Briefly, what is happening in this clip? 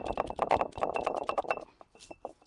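Stone roller crushing green chillies on a flat stone grinding slab.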